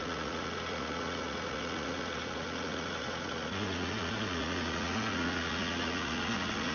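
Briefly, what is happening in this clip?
Kubota MX5400 tractor's four-cylinder diesel engine running steadily at idle.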